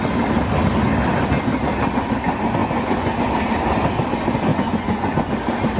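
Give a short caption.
Electric-hauled passenger train passing close by at speed, its coaches' wheels clattering steadily over the rail joints with a loud, continuous rumble.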